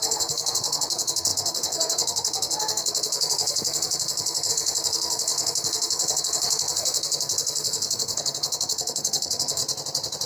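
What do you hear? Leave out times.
Steady, high-pitched chirring of night insects, such as crickets, with a low murmur of crowd voices underneath.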